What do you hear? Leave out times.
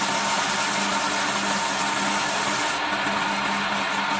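Wooden spindle spinning on an electric-motor-driven lathe, with sandpaper held against it: a steady rubbing hiss over the even hum of the running motor.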